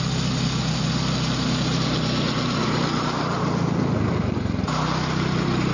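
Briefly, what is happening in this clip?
Small gas engine of a homemade tracked snow sled running steadily.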